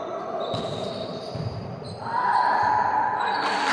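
A volleyball being struck and hitting the floor: three sharp slaps within a few seconds.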